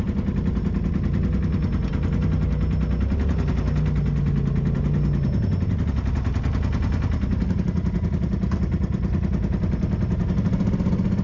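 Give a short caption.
Side-by-side UTV engine running under light throttle.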